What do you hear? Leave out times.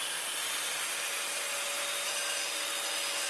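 Handheld electric angle grinder with an abrasive disc grinding a steel knife blade.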